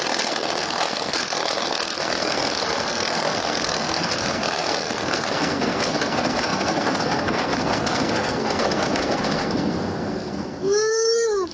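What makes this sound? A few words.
underwater explosion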